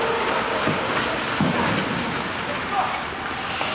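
Bandy players' skate blades scraping and hissing on the ice of a large indoor rink, with players' calls echoing in the empty arena. A couple of sharp knocks of sticks striking the ball come about one and a half and three seconds in.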